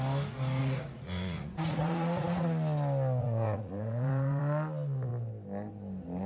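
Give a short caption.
Modified car's engine being revved hard and repeatedly.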